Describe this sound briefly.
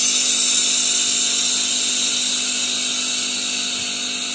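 Philips steam generator iron running its Smart Calc-Clean descaling cycle.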